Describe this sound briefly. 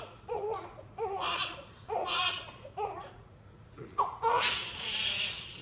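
Eight-day-old baby boy crying in short, repeated high wails while being circumcised.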